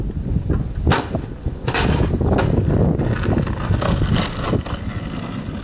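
Skateboard jumped down a five-stair set: sharp clacks of the board hitting concrete, the loudest about a second in as it lands, then its wheels rolling rough over the pavement, with wind on the microphone.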